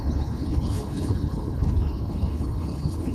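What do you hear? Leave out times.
Steady low outdoor background noise.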